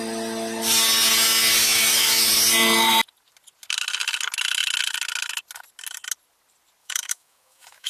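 A machine's electric motor hums steadily for about three and a half seconds, gets louder partway, and cuts off suddenly. It is followed by a scraping, creaking patch as the aluminium sheet is forced around the wooden former, and a few scattered clicks near the end.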